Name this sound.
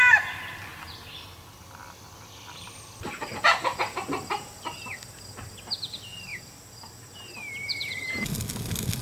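rooster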